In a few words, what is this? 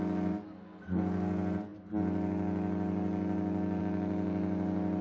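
ship horn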